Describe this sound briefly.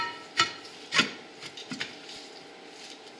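Metal clinking and scraping as a brake drum is handled and slid over the hub and drum brake shoes to test the shoe adjustment.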